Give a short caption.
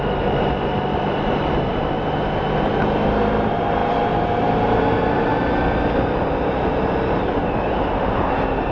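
Honda ST1300's V4 engine running at a steady cruise on the open road, its faint engine tones drifting gently up and down in pitch, under loud, constant wind and road noise.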